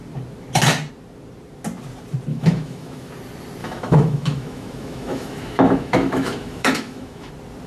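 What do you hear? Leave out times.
A string of irregular knocks, clicks and bumps as a briefcase is handled on a table and opened.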